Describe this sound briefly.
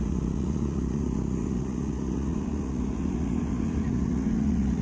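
An engine running steadily, its pitch and loudness swelling and easing.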